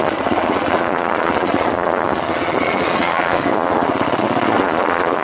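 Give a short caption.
Dirt bike engine running while riding.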